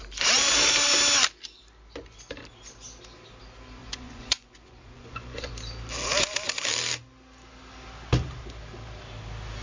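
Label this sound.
cordless drill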